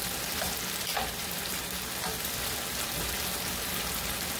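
Thin slices of marinated beef sirloin sizzling in hot oil in a frying pan, with a few sharp clicks of metal tongs against the pan as the meat is turned.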